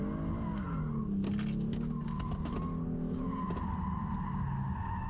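Kia Stinger GT's 3.3-litre twin-turbo V6 pulling under power while its tyres squeal in a drift. The engine note rises and then drops within the first second and a half, and the squeal comes in waves, the longest near the end.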